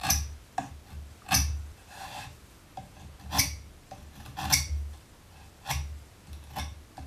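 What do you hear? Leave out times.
About ten short, sharp clicks at uneven intervals from light hand work touching up the freshly glued hook-and-loop pad on a disc sander's plate.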